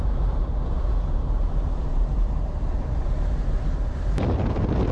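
Steady road and wind noise of a car driving on the highway, a low rumble with no let-up. About four and a half seconds in, the noise changes abruptly to a rougher rumble.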